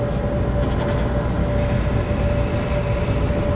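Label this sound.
marker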